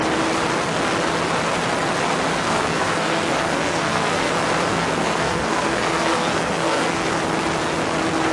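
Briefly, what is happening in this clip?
The RC Ju-87B Stuka model's motor and propeller running steadily at full throttle, heard from the aircraft's onboard camera as a constant drone whose pitch wavers slightly, over a steady rushing hiss.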